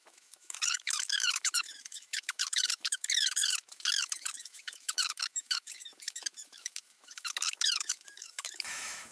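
High-pitched, squeaky chatter of voices, like speech played fast-forward.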